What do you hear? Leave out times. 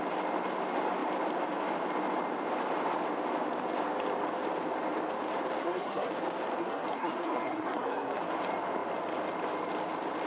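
Car heard from inside the cabin, its 1.9-litre diesel engine running under a steady drone of tyre and road noise while cruising.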